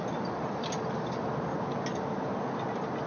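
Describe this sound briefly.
Steady low background hiss, with a few brief faint voices and scattered light clicks.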